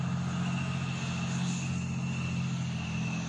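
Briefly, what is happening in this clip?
M60 tank's V12 diesel engine running as the tank drives on its tracks.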